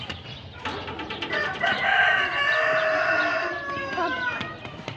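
A rooster crows once: one long call starting about two seconds in, holding for about two seconds and then trailing off.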